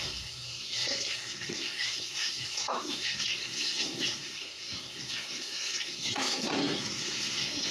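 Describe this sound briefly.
Kitchen tap running into a sink with a steady hiss while something is washed under it, with scattered knocks and clatters against the sink.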